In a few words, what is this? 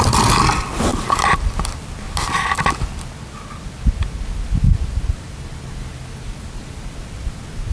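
rifle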